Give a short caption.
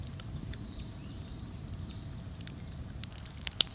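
Wood campfire burning.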